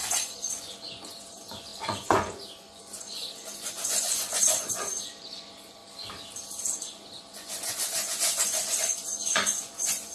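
Knife work and hand handling of a whole raw chicken on a wooden chopping board: soft scraping and rustling of skin and flesh, with scattered knocks on the board, the loudest about two seconds in.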